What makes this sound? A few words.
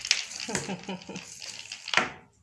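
kitten playing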